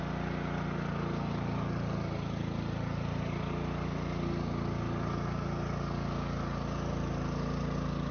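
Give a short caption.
Petrol walk-behind lawn mower engine running steadily while mowing grass.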